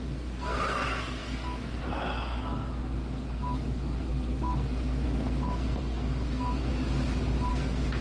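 Steady low electric machine hum with a short high beep repeating about once a second, growing slowly louder. Long breaths sound about a half and two seconds in.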